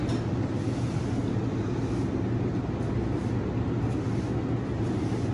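Steady low machine hum, even throughout, with a couple of faint light clicks near the start.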